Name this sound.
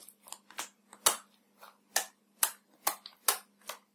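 slime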